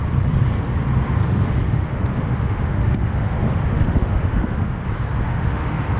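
Steady noise of freeway traffic, with wind buffeting the microphone.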